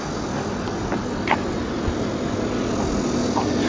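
A car approaching along the road, its engine and tyre noise slowly growing louder, with one short click about one and a half seconds in.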